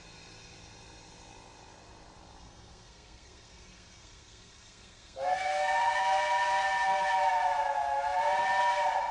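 Steam locomotive chime whistle sounding once for about four seconds, starting about halfway in, several notes held together as a chord and sagging slightly in pitch before it dies away. Before it there is only a faint steady hiss.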